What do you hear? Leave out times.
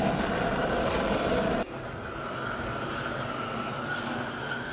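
Long-wand propane torch burning with a steady rushing noise as its flame plays over wood.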